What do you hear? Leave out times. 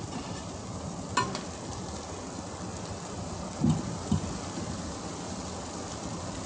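A stainless steel mess tin and a folding knife handled on a wooden table: scattered clinks and knocks of metal on wood over a steady hiss.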